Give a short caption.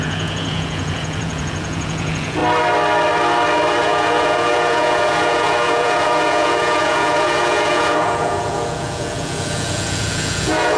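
Kansas City Southern EMD SD70ACe locomotive's air horn sounding for a grade crossing.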